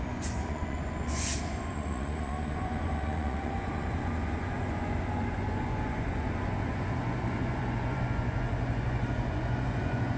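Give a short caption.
Caltrain diesel locomotive, an EMD F40PH, pulling away with its train: the engine's steady low drone under a slowly rising whine as it gathers speed.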